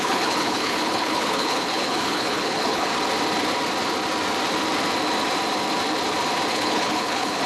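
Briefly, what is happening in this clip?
Helicopter in flight heard from inside the cabin: the engine and rotor make a constant, dense drone, with a steady high whine over it.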